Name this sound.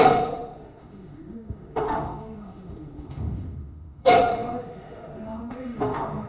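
children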